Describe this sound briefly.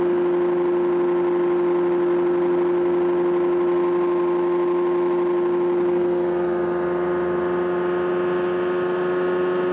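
Ultralight aircraft's engine and propeller running steadily at cruise, heard from inside the cockpit as one constant droning tone with overtones.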